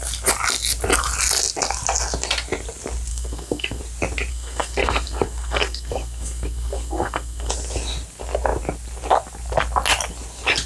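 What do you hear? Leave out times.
Close-miked biting and chewing of pizza: irregular crisp crunches of the baked crust between bites and chews, with a steady low hum underneath.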